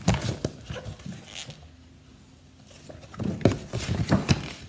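Pages of a book being turned and handled: quick rustling and light taps in two short clusters, with a brief lull between them.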